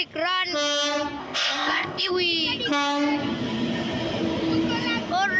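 Electric-locomotive-hauled passenger train approaching and passing close by, with wheel rumble from about three seconds in. Loud, wavering pitched calls sound over it in the first half and again near the end.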